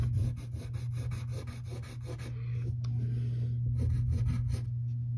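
Graphite pencil scratching on paper in quick, short strokes as lines are drawn and darkened, over a steady low hum.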